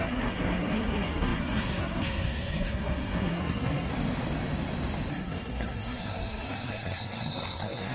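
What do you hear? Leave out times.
Freight cars (centerbeam lumber cars, boxcars and open hoppers) rolling steadily past on the main line: a continuous heavy rumble of wheels on rail, with high wheel squeals at several pitches that come and go.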